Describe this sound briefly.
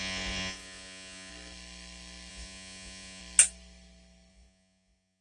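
Switch clicks on a homebuilt Marshall JMP 1987 50-watt tube amplifier as it is taken off standby.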